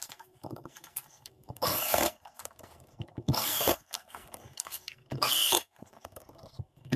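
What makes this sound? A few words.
cordless drill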